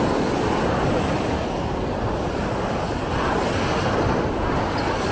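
Ocean surf washing steadily onto a sandy beach, with wind buffeting the microphone; the surf swells a little louder just past the middle.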